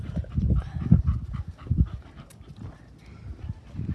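Handling noise from a phone camera being passed from one person to another: irregular low thumps and rubbing on the microphone, heaviest in the first two seconds and then dying down.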